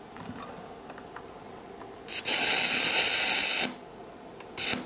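Electric welding arc from a homemade single-transistor welding inverter, struck for about a second and a half as a loud, steady hiss that cuts off sharply, then a brief second strike near the end.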